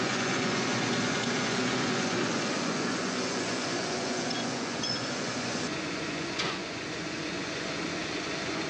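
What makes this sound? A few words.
tractor engine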